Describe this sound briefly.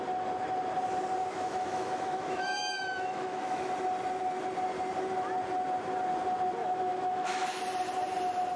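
Steady electric hum from a standing EF63 electric locomotive coupled to a 189 series train.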